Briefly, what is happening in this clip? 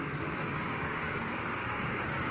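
Steady, loud rushing noise with a low rumble from a kiddie motorcycle carnival ride spinning, recorded from on board the moving ride.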